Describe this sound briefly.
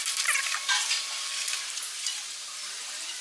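Hand wrench clicking and clinking against bolts as a bolt on the engine beside the compressor is undone, in scattered light clicks over a steady hiss.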